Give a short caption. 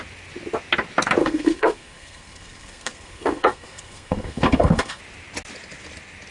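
Reassembly of a 1950s Ransomes Ace Mk.2 push reel mower on a wooden workbench.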